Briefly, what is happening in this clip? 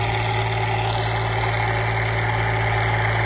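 Fiat tractor's diesel engine running steadily as it pulls a rotavator through ploughed soil, growing gradually louder as the tractor comes closer.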